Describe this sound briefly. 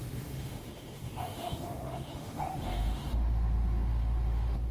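Water jet from a hose spraying against a dump truck's wheels and body: a steady hiss.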